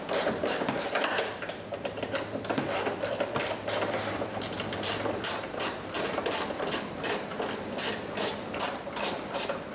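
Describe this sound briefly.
Hand socket ratchet clicking in a steady run as it backs out a 10mm bolt.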